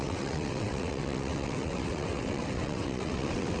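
Wind buffeting the microphone over the steady rush of breaking surf.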